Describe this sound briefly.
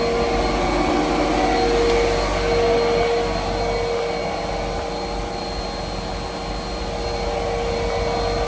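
A motor-driven blower running steadily.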